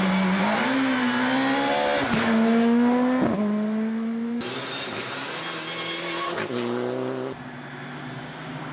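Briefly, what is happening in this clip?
Rally car engines at full throttle in several short clips cut one after another. The pitch climbs and drops sharply again and again as the cars change gear.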